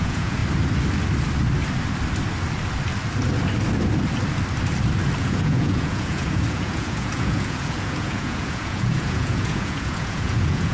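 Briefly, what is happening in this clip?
Thunderstorm at night: steady rain falling.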